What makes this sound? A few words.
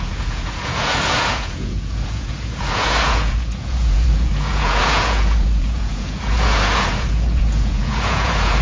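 water spray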